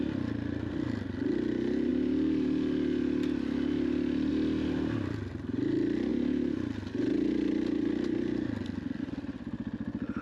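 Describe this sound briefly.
KTM 500 EXC single-cylinder four-stroke dirt bike engine under way on a trail, its revs rising and falling with the throttle.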